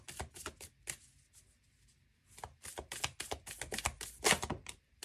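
A deck of tarot cards being shuffled by hand: quick runs of papery card-on-card clicks and slaps, stopping for about a second and a half in the middle, with a louder slap shortly before the end.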